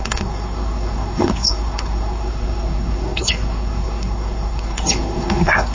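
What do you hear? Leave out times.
White wagtail calling.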